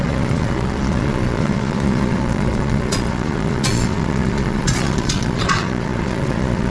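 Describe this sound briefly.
Food frying on a restaurant griddle over a steady low drone, with scattered clicks and scrapes of spatulas and utensils.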